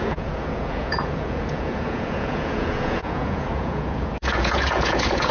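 A metal spoon and coil whisk clink lightly against a ceramic bowl while egg yolk, labneh and yogurt are mixed, over a low steady hum. Near the end a much louder run of rapid clicks and scrapes begins.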